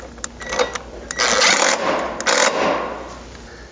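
Cordless impact driver with a 13 mm socket hammering a flanged metric bolt tight on a rock slider mount: one burst of about half a second, then a shorter burst as the bolt seats.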